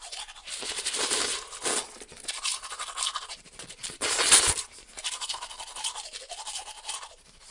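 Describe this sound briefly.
Water running steadily, with a couple of knocks.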